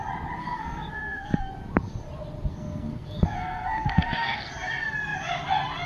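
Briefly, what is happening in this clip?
Roosters crowing.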